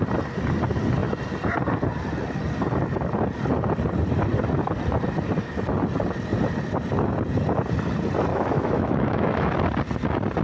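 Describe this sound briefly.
Wind rushing over the microphone of a phone carried on a moving motorcycle, mixed with the motorcycle's engine and road noise, loud and steady throughout.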